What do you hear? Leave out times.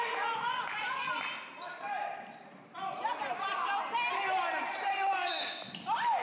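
Youth basketball game in a gym: players and spectators shouting over one another, with the ball bouncing and sneakers squeaking on the hardwood floor, all echoing in the hall.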